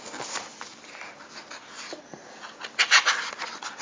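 Hands handling a framed photo and the pages of a ring-binder scrapbook: scattered rubbing and rustling, loudest about three seconds in.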